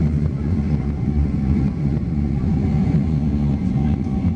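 Boeing 767-300 at takeoff, heard from inside the cabin: the jet engines at high thrust and the wheels rumbling along the runway. It is a loud, steady low rumble with faint steady engine tones above it.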